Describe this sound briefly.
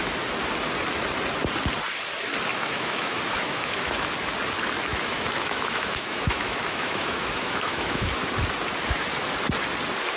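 Steady rain falling on forest foliage, with scattered snaps and knocks of footsteps pushing through wet undergrowth.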